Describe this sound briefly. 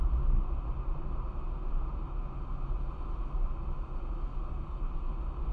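Steady engine and tyre noise inside a car cruising at about 60 km/h, an even, mostly deep sound with no changes.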